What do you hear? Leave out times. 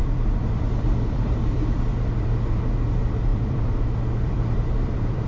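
Steady road and engine noise heard from inside a car's cabin while driving at highway speed on a wet, slushy road, with a constant low hum underneath.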